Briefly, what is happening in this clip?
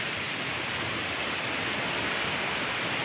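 Waterfall cascading over rock ledges.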